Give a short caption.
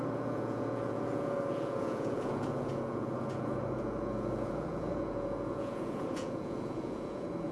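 Electric trolley bus running, heard from inside: the traction drive's whine falls in pitch as it slows early on, holds.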